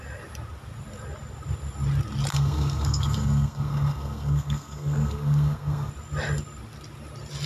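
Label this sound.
wind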